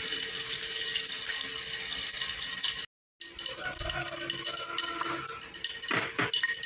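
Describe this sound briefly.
A plastic rice paddle scrapes and knocks against a rice cooker's inner pot and a ceramic plate as freshly cooked rice is served: scattered clicks and knocks over a faint steady hum.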